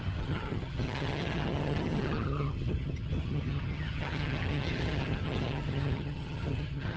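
Wind buffeting the microphone of a bike- or helmet-mounted action camera as a mountain bike rides a dirt-jump line at speed: a steady rumbling rush without a break.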